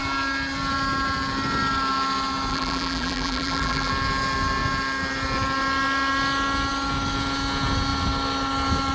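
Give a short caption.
Thunder Tiger Raptor 50 Titan nitro RC helicopter flying, its glow engine and rotor whine running steadily and shifting up and down in pitch a few times as it manoeuvres. Wind gusts rumble on the microphone.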